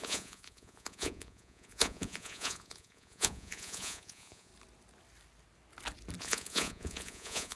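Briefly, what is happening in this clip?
Thick fluffy slime mixed with clay and glitter being stretched and pulled apart by hand, giving off dense runs of sticky clicks and pops.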